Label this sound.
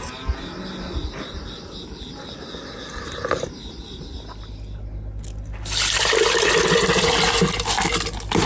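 water pouring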